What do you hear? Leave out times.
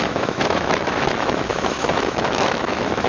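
Wind rushing and buffeting on the microphone of a camera mounted on a moving motorcycle, with many short gusts, over the noise of the motorcycle and the traffic it passes.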